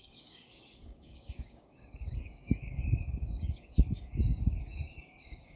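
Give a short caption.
Small birds singing, with short chirping phrases repeated over and over, while gusts of wind buffet the microphone in irregular low rumbles that are the loudest sound.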